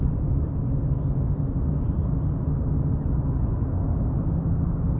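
Steady low rumble of wind on the microphone in a small fishing boat, with a faint low hum under it and a few short clicks right at the end.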